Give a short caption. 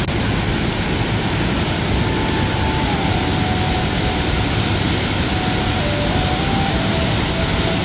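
Paraeso Falls, a 15 m waterfall, pouring steadily into its deep plunge pool: a loud, unbroken rush of falling water.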